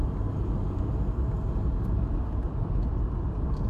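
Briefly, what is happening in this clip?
Car driving at road speed, heard from inside the cabin: a steady rumble of engine and tyre noise.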